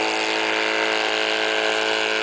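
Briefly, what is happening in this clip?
Wallis autogyro's engine running at flight power overhead through an aerobatic display, its note rising and falling as the machine manoeuvres and passes.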